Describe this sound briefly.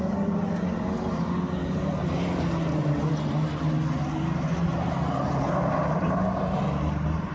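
Speedway sedan race car engine running hard on a dirt track. Its pitch rises and falls as the throttle comes off and back on.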